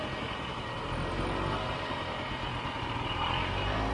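1967 Ski-Doo Olympique's single-cylinder two-stroke engine running while the snowmobile is ridden along a trail, getting louder near the end as it speeds up.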